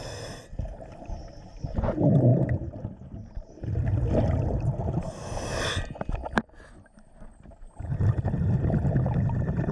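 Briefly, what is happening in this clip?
A diver breathing through an underwater regulator: a short hiss of each inhale.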